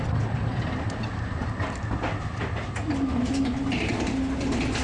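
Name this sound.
tram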